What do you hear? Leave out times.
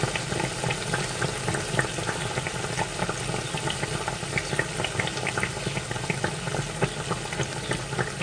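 Bread-dough sticks (quẩy) deep-frying in hot oil in a steel pot.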